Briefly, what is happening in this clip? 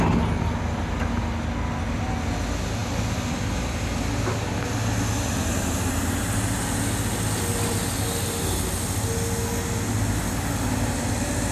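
Caterpillar hydraulic excavator's diesel engine running steadily as it digs.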